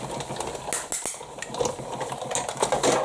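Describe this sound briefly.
Big Shot die-cutting machine being hand-cranked.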